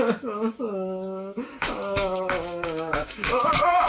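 A man's voice giving long, drawn-out wailing cries that drop in pitch at their ends, followed from about two seconds in by a run of sharp clicks and taps among shorter vocal sounds.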